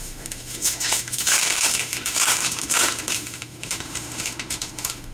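Foil trading card pack wrapper crinkling and tearing as it is handled and opened, loudest in the middle, then fading to a few light rustles of cards.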